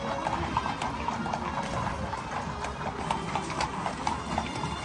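Shod horses walking on a paved street, many hooves clip-clopping in an irregular overlapping patter.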